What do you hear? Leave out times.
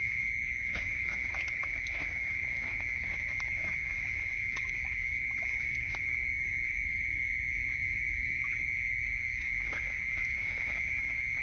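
A steady, high-pitched night chorus of calling animals, with scattered small splashes and clicks from hands feeling through shallow muddy water.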